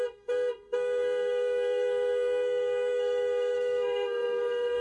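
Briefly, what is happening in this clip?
A horn sounding in two close pitches.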